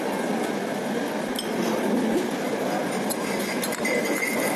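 Restaurant dining-room sound: dishes, glasses and cutlery clinking, with a few sharp clinks standing out, over steady background chatter.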